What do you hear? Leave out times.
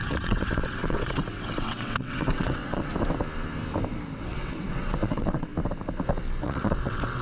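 Honda CR250 motocross bike engine being ridden hard on a dirt track, its pitch rising and falling over and over as the throttle opens and closes. Wind buffets the microphone throughout.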